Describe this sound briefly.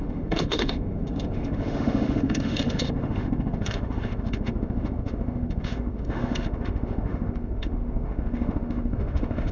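Hand tools and metal parts clinking and tapping during an alternator install, over a steady low hum.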